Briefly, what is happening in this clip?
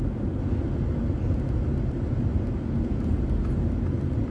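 Steady low road and engine rumble inside a moving car's cabin.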